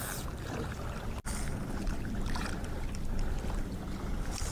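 Water lapping and splashing against a plastic kayak hull over a steady low rumble, with a few light clicks from handling a baitcasting reel.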